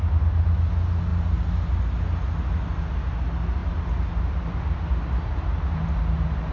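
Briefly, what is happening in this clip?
Low, steady rumble of an approaching diesel locomotive, with a faint hiss over it.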